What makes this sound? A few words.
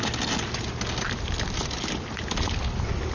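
wagon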